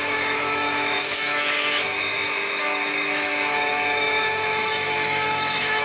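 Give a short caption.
Electric planer in a sliding jig, running and cutting wood while it is pushed across a board. The motor whine holds steady, and the pitch and load shift several times as the cut changes.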